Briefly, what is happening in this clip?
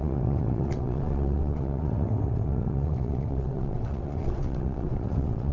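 Interior sound of a city bus under way: the diesel engine and road noise running steadily.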